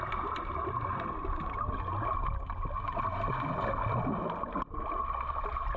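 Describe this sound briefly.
A boat's motor running steadily with a constant whine and low rumble, mixed with water gurgling.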